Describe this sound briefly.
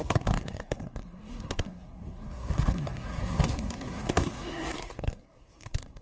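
2JZ-engined Lexus IS drift car revving hard again and again, each rev climbing quickly and falling away, with sharp exhaust pops and crackles between revs and tyres squealing through the slides.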